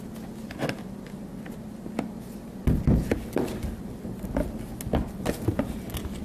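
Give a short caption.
Fingertip taps and knocks from handling a DVD box set on a wooden table.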